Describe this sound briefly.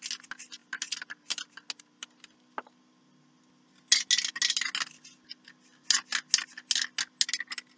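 Aerosol spray-paint can being shaken, its metal mixing ball rattling in several bouts of fast clicking, the strongest bouts dense and loud.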